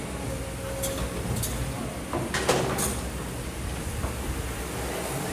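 Kobelco hydraulic excavator running steadily while its arm swings and reaches out, with several sharp clanks and knocks, the loudest about two and a half seconds in.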